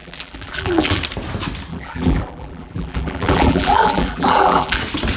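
Two dogs, a boxer-lab mix puppy and a cairn terrier-schnauzer mix, play-fighting on a hardwood floor: scuffling and clicking claws with short dog calls, loudest from about three seconds in.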